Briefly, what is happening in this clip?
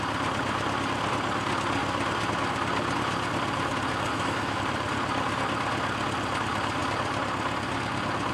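Heavy-equipment diesel engine idling steadily.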